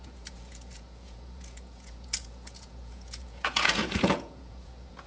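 Small metallic clicks as a laminated brass Master Lock padlock with a short chain attached is handled, then a brief burst of jangling metal clatter about four seconds in as the lock and its chain are put down.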